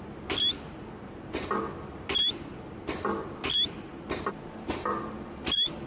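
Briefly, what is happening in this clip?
Ultrasonic spot welding machine welding fabric.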